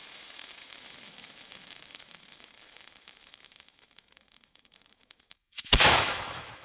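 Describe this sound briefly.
Large cylinder firework shells bursting.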